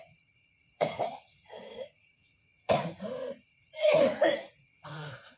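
A man coughing harshly and clearing his throat, in about five fits roughly a second apart.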